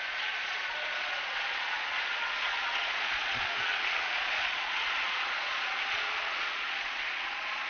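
A large congregation applauding steadily.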